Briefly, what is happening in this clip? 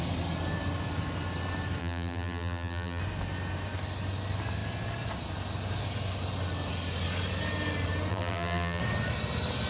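Range Rover L322's V8 engine running at low speed as the SUV crawls along a rough dirt trail, a steady low hum throughout.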